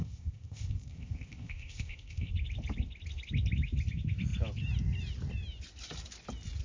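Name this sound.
bird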